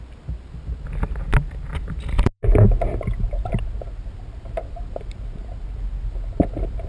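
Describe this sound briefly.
A few knocks of handling.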